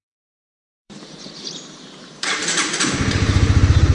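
Silence for about a second, then outdoor noise fades in, grows louder about two and a half seconds in, and then a motorcycle engine, plausibly the rider's Honda CBR, starts running with a fast, steady low pulse.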